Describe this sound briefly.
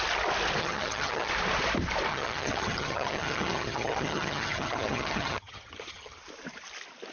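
Sea water sloshing and splashing in shallow water among rocks.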